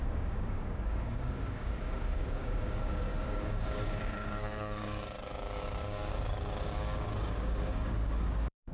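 City street traffic: car and motorbike engines passing over a steady low rumble. A passing engine's pitched drone is loudest about four and a half to five and a half seconds in. The sound cuts out for a moment near the end.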